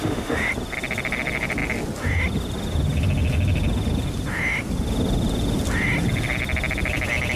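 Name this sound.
frog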